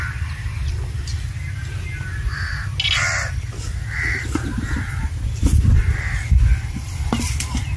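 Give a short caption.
Crows cawing now and then over a low, steady rumble.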